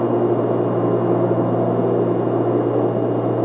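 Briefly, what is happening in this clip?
Steady low mechanical hum made of a few held tones.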